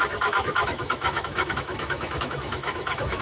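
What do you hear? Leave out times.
PFAFF computerized embroidery machine stitching out a design: a fast, even run of needle strokes with the hum of the machine running.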